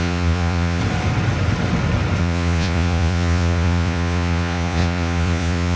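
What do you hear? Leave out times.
A steady low rumbling noise.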